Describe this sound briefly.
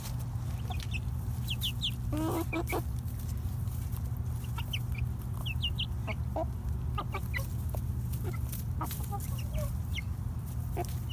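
Young Buff and Lavender Orpington chickens peeping in many short high chirps and giving a few soft clucks while they forage, over a steady low background hum.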